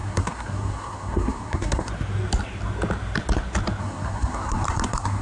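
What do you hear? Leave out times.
Typing on a computer keyboard: irregular single keystrokes and short runs of keys, over a low steady hum.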